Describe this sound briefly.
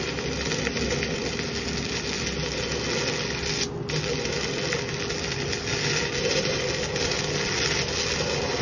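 Stick-welding arc of a 6011 electrode burning steadily and loudly, crackling and hissing as the rod is whipped out and back along the joint.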